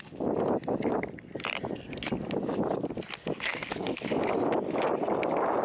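Handling noise: the camera's microphone rubbing against a knitted scarf and jacket fabric, with scrapes and knocks as it is moved about, while the hiker climbs over a fence.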